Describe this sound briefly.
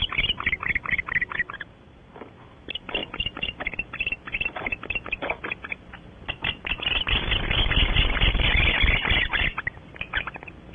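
Barn owl moving about inside a wooden nest box right next to the microphone: rapid runs of scratchy clicks and rustling from talons and feathers.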